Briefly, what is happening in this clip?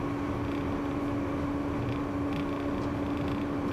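Bus engine and drivetrain running on the move, heard from the cab: a steady whine over road rumble.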